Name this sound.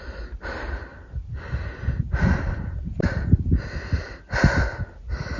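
breathing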